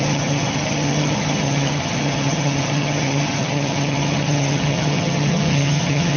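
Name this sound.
motor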